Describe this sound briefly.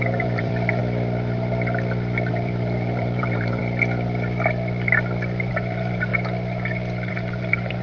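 Aquarium equipment heard underwater through a GoPro's waterproof housing: a steady, muffled motor hum from the tank's pump or filter, with faint bubbling and ticking from the air bubbles.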